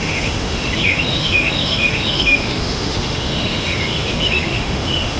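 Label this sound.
birds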